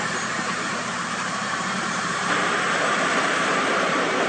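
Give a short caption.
Diesel engines of a SHACMAN dump truck and heavy earthmoving machines running.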